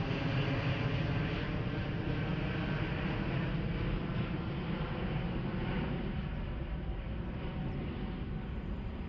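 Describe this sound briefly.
Jet engine noise from an Airbus A380-842, its four Rolls-Royce Trent 900 turbofans at take-off power, fading steadily as the airliner climbs away overhead.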